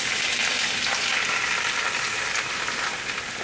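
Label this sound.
frying food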